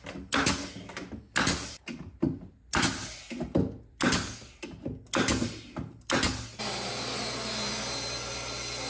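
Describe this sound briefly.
SawStop cabinet table saw running steadily as it cuts a white-faced panel.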